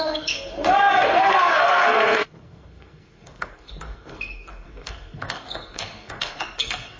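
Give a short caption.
Table tennis rally: the celluloid/plastic ball clicking off the bats and bouncing on the table in a quick, uneven series of sharp knocks, each with a short high ring.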